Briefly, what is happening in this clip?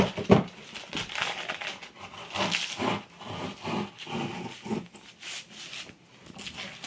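Plastic and foam packaging crinkling and rustling, with irregular clicks and knocks, as the protective wrapping is worked off a sword blade by hand.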